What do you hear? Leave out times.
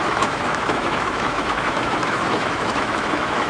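Steady rain falling, an even hiss with scattered ticks of single drops.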